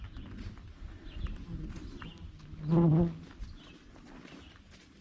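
Small birds chirping in the surrounding woods, a string of short high chirps. About two and a half seconds in comes a single short pitched sound lasting about half a second, the loudest thing heard.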